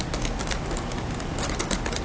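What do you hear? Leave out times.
Typing on a laptop keyboard.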